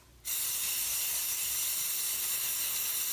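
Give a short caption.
Aerosol spray paint can hissing as brown paint is sprayed onto the surface of a bucket of water to lay the paint film for hydro dipping: a short burst, a brief pause.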